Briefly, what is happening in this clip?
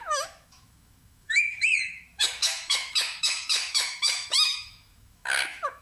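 Rose-ringed parakeet giving a string of short, sharp squawks and chattering calls.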